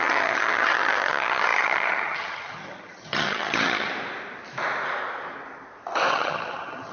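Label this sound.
table tennis ball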